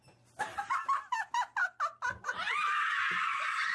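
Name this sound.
human voice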